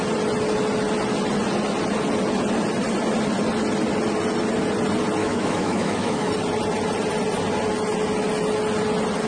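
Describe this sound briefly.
Combined rice milling unit running: a loud, steady mechanical din of motors, fans and grain moving through the milling machinery, with a faint steady hum.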